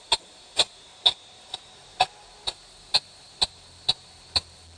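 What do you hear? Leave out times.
P-SB7 spirit box sweeping the AM band, played through a small external speaker.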